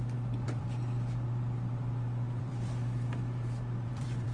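A steady low electrical hum, with a couple of faint knocks as the coffee pot is handled.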